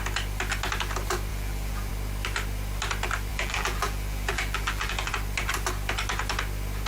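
Typing on a computer keyboard: quick runs of key clicks, with a pause of about a second near the start.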